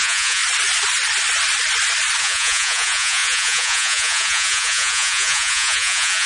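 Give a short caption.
Steady rain falling on a wet street: an even hiss with almost no low rumble.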